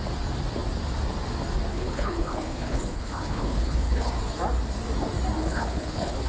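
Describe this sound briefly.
Outdoor park ambience: indistinct voices of passers-by over a steady low rumble.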